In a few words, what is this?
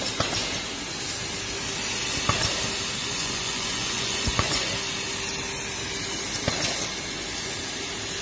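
bag-making machine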